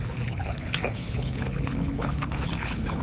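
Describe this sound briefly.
A litter of German shorthaired pointer puppies lapping and slurping from a shared bowl, with many quick, irregular wet clicks and smacks.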